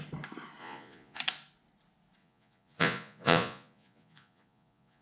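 Clicks and clinks of a hand driver working a 10 mm bolt loose from the cam sprocket of a Honda CB550 engine. A cluster of knocks comes at the start, one about one and a half seconds in, and two close together about three seconds in.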